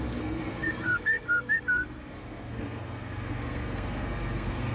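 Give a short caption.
Steady low outdoor rumble.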